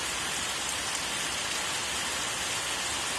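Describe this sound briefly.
Steady rain falling: an even hiss of drops that holds without a break.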